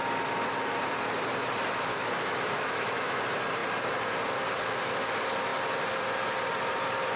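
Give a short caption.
Combine harvester running steadily under load, a continuous mechanical drone with a faint held whine.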